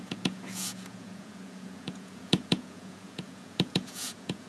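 Stylus tip tapping and clicking on a tablet's glass screen during handwriting: a scatter of light, sharp ticks at irregular spacing with quiet between them.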